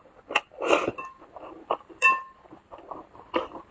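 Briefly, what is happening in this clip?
Close-miked eating: irregular chewing and mouth sounds, with chopsticks clinking against a ceramic bowl now and then.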